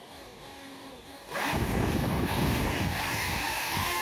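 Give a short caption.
Ducted FPV quadcopter's brushless motors and propellers, flying on broken props: a low hum at idle.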